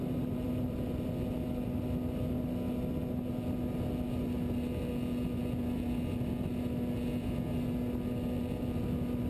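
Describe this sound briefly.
Electric motor and propeller of a ParkZone T-28 Trojan RC plane, heard from a camera mounted on the plane in flight: a steady hum with a strong rush of wind noise.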